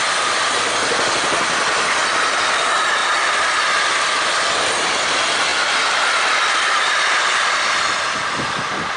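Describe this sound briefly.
Freight train of container wagons rolling past close by, a steady loud wheel-on-rail noise with faint wavering high squeal tones.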